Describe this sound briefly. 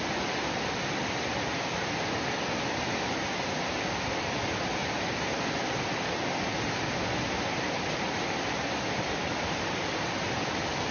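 Small river waterfall (weir) pouring into a fast, muddy current, making a steady, loud rush of water.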